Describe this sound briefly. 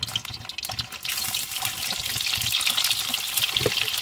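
Hard-boiled egg halves frying in hot oil in a kadhai.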